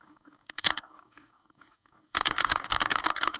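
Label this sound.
paintball marker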